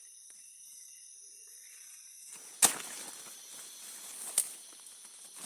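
Footsteps and rustling through dry leaf litter and undergrowth, with a loud sharp crack about two and a half seconds in and a second one less than two seconds later. A steady high insect hum runs underneath.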